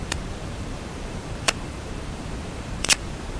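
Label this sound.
clicks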